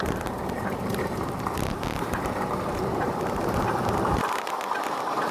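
Wind buffeting on the microphone and road rumble while riding a small two-wheeled vehicle along a street, with a couple of sharp knocks about one and a half seconds in. The low rumble drops away briefly near the end.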